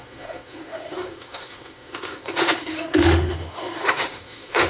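Metal spoon stirring wheat flour and water in a plastic bowl: faint scraping, then a few sharp knocks, the loudest with a dull thud about three seconds in.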